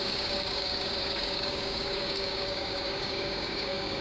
Sound effects > Vehicles
tampere bus16
bus passing by near Tampere city center
vehicle, bus, transportation